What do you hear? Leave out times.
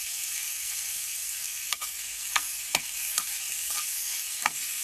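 Chopped garlic frying in oil in a frying pan, a metal spatula clicking and scraping on the pan.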